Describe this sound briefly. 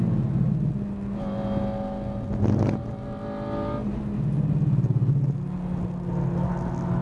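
Honda DC5 Integra Type R's 2.0-litre K20 four-cylinder engine, with a Gruppe M air filter, running hard under load, heard inside the cabin. The revs rise and fall through the corners over the rumble of the tyres.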